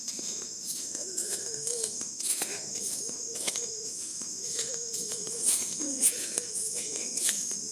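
Outdoor ambience: a steady high insect drone, a low wavering bird call repeated several times, and faint scattered rustles of footsteps in grass.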